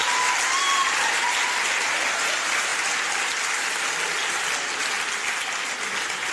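Audience applauding and laughing after a comedian's punchline, a dense, steady clapping that eases slightly near the end.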